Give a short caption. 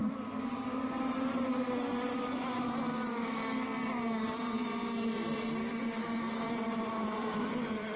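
Several radio-controlled race boats' small engines running flat out together, their steady engine notes overlapping.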